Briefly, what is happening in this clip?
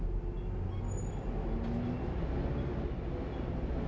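Volvo B7TL double-decker bus heard from on board while driving: its engine and drivetrain note rises in pitch several times in steps over a steady low rumble.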